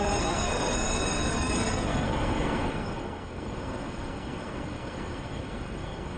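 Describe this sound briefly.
The tail of a loudspeaker dispatch announcement in a fire station's appliance bay.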